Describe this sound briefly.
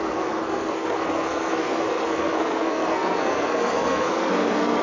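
City street traffic: motor vehicle engines running close by, with a steady tone over a wash of road noise.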